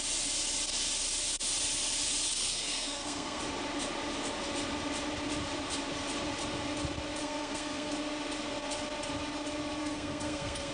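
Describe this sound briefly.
EMD GF6C electric locomotive running, heard from its cab: a steady hum with several even tones over rumbling wheel-and-rail noise and light ticking.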